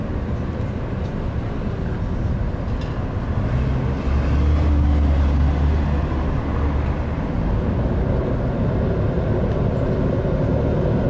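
Street traffic noise, with a heavy vehicle's low rumble swelling as it passes between about four and seven seconds in.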